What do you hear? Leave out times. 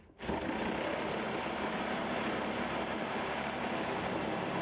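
A power tool cutting at full speed.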